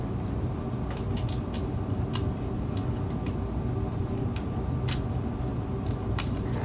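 Vinyl stencil being peeled off a painted pine board: scattered small crackles and ticks as the plastic film lifts and crumples in the hands.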